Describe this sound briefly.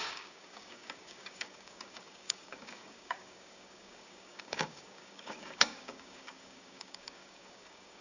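Mechanical clicks and clunks from a Pioneer CT-F500 cassette deck's cassette door and piano-key transport buttons being worked by hand.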